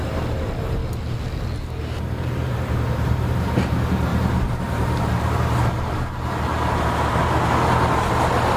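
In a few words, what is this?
vehicle engine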